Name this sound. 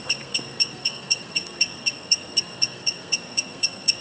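gimbal motor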